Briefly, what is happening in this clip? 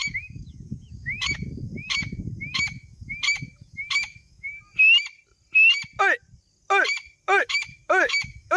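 Female grey francolin (teetar) calling.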